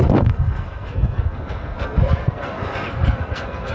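Low steady rumble with irregular soft knocks from an aluminium pot of rasam heating on the stove, opened by a loud bump about a quarter-second in.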